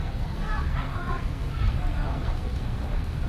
Walking in the park, Many old people, Use a variety of different languages in conversation
Hsinchu County, Taiwan, 17 January 2017, ~11:00